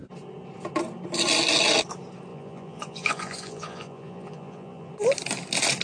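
Kitchen handling noises in short bursts: food packaging rustling and being opened, and cashews rattling into a plastic blender cup. The loudest burst comes about five and a half seconds in.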